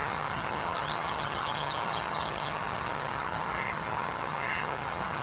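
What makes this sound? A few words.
duck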